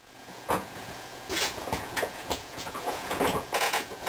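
Irregular knocks, shuffles and rustles of someone moving about a room, about eight short noises spread unevenly.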